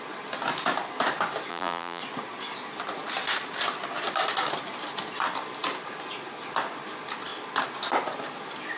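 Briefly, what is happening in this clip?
An Amazon parrot battering a cardboard cracker box inside a wire cage: irregular bursts of sharp knocks and rattles as the box hits the cage bars and the wire floor grate, with quieter pauses in between.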